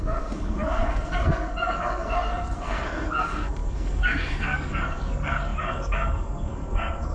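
A pack of beagles baying, a steady run of short, overlapping yelping calls, several a second. These are typical of hounds giving tongue on a rabbit's scent.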